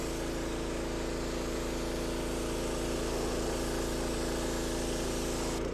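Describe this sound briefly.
Honda GP160 single-cylinder petrol engine running steadily, driving the pressure washer's pump.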